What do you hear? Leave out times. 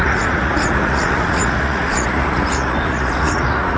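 Outdoor background noise with short, high chirps repeated throughout.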